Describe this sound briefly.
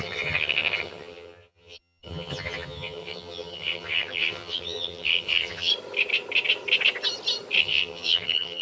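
Small birds chirping and singing continuously in quick repeated notes.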